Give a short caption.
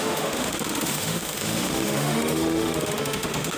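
A low engine-like note that shifts in pitch, with faint voices and a few knocks.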